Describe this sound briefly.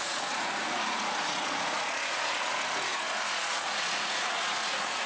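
A pack of street stock race cars' V8 engines running around the oval, loud and steady, their pitches rising and falling as the cars pass.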